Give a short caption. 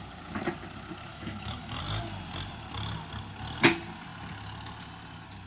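Kubota M6240 SU-H tractor's four-cylinder turbo diesel running steadily under load as its front blade pushes into brush. A few sharp cracks cut through.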